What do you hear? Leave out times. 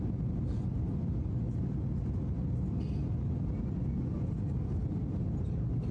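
Steady loud cabin rumble of an airliner in flight: engine and airflow noise heard from inside near the wing.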